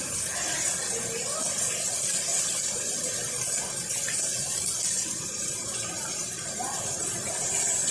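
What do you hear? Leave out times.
Heavy rain falling steadily on a wet street, a constant hiss.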